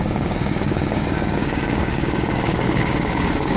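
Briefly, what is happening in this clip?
Firefighting helicopter with a slung water bucket flying in.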